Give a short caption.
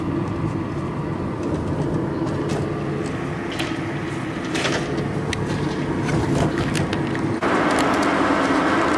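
Cabin noise inside a moving car: a steady rumble of tyres and engine with a few light clicks and knocks.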